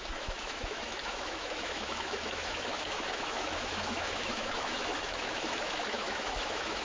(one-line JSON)
{"title": "Chemin des Rivières, Nasbinals, Frankrijk - Nasbinals River", "date": "2015-10-10 15:17:00", "description": "A very cold river recording. (Recorded with ZOOM 4HN)", "latitude": "44.66", "longitude": "3.05", "altitude": "1176", "timezone": "Europe/Paris"}